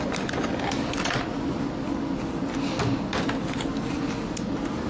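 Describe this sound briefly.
Scattered light clicks, taps and rustles of medical supplies being handled at a plastic drawer cart, over a steady low room hum.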